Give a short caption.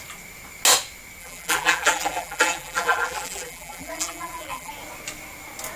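Fork and spoon clinking and scraping against a plate and bowl while eating.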